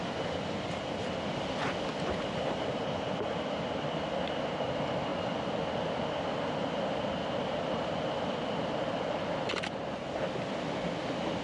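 Steady rush of a waterfall, a continuous wash of falling water, with one sharp click about nine and a half seconds in.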